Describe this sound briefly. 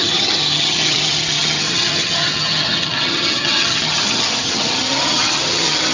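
Demolition derby cars' engines revving hard, several at once, their pitch rising and falling over and over as the cars ram each other.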